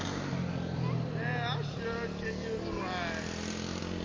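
A steady low motor drone runs throughout. Over it, a few short, high-pitched voices call out, about one and a half seconds and three seconds in.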